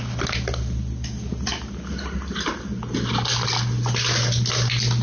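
Crinkly foil snack bag being handled, a faint string of short crackles that grows denser about three seconds in, over a steady low hum.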